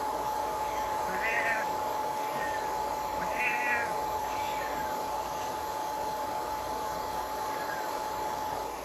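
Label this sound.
hair dryer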